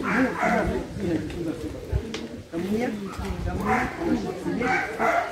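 A dog vocalizing, with people talking in the background.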